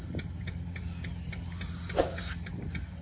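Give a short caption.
An engine idling steadily: a low, even hum with regular light clicks.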